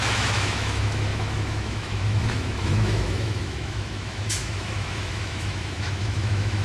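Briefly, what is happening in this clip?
Heavy construction machine's diesel engine running steadily.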